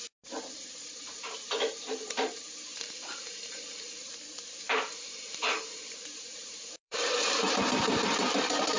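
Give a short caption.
Diced onions and garlic sizzling in oil in a metal pot, with the clicks and scrapes of a spatula stirring them.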